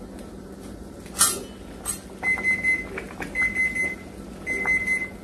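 A kitchen timer going off: a series of high beeps in groups about once a second, starting about two seconds in. The set boiling time for the corn is up. Two sharp knocks come just before the beeping starts.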